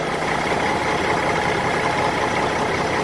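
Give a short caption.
Caterpillar 3406C 14.6-litre diesel of a fire engine idling steadily, running after being started off a lithium jump-starter pack.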